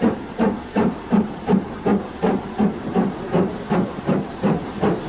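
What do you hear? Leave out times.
BR Standard Class 7 Pacific No. 70000 Britannia working a train, its two-cylinder exhaust beating in a quick, even rhythm that grows steadily louder as the locomotive approaches.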